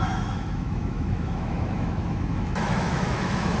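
A vehicle engine running, a steady low rumble heard from inside the cab.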